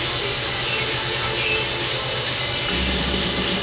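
Stepper motors of a homemade Arduino wall plotter running as they move the pen carriage: a faint steady whir with thin whining tones, and a low hum that drops out at the start and comes back about three seconds in.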